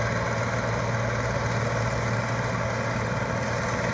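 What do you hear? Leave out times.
A large farm engine running steadily at one constant speed: a low, even drone that does not change in pitch or loudness.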